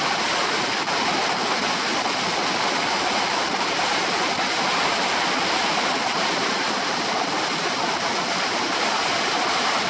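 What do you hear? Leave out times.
Steady wind rushing over a shoulder-mounted camera's microphone on a Honda PCX 125 scooter moving at road speed. It is an even rushing noise with no engine note standing out.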